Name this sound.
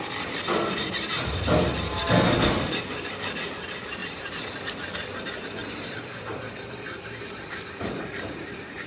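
sharpening stone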